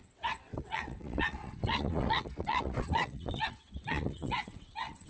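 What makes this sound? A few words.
dog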